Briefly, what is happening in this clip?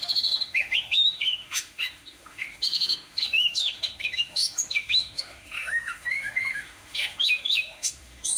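Chestnut-capped thrush (Zoothera interpres) singing a long run of quick, varied chirps and whistled phrases, with a couple of short breaks.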